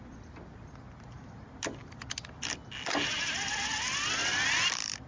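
Cordless drill backing a screw out of the corner of an aluminium window frame. A few clicks come as the bit is set in the screw, then the motor runs for about two seconds with a whine that rises in pitch, and stops.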